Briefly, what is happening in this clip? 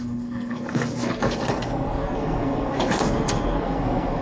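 Handling noises of crafting: rustling and tapping of deco mesh and artificial greenery on a cutting mat, with a few sharp clicks.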